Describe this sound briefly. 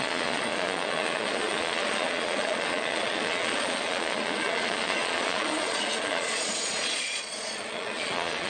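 Freight train of autorack cars rolling past at speed: loud, steady wheel-on-rail rolling noise with a thin steady whine.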